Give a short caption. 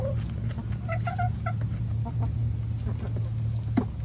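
A flock of backyard hens clucking repeatedly as they feed on pumpkin, short pitched calls coming one after another throughout. A few sharp taps stand out, and a steady low hum runs underneath.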